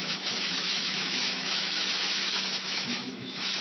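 Tissue paper rustling and crinkling continuously as a gift is unwrapped by hand.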